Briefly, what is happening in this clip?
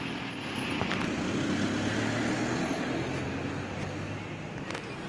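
Road traffic.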